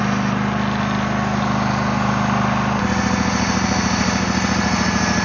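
John Deere 318 garden tractor's Onan flat-twin petrol engine running steadily while the rear hitch lifts the cable plow out of the ground. Its note changes about three seconds in.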